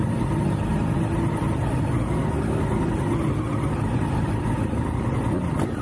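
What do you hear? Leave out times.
Sport motorcycle engines running during a group ride, over a steady low rumble. Several times the pitch rises and falls as the bikes are revved and pull away.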